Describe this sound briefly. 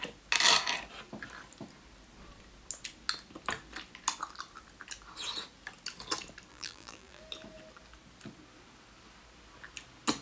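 Close-up eating sounds of soft roasted beef bone marrow: wet chewing and lip smacks, irregular.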